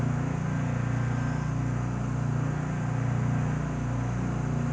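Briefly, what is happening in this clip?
Steady low hum of an SST 2200 Turbo vacuum furnace running under vacuum while it cools with the heater off, its vacuum pumps holding the chamber at about 75 millitorr.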